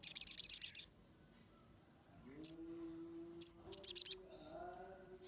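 Sogon songbird chirping: a quick run of sharp, high chirps just after the start, single chirps near the middle, and another short run of rapid chirps a little past three and a half seconds in. A faint, low, steady note sits underneath from about halfway through.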